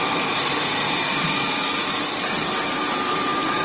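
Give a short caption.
Oertzen E1000 ultra-high-pressure cleaner running steadily.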